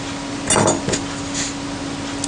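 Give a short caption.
Small metal tool clicking and clinking against the metal works of a Synchro-Compur leaf shutter during disassembly.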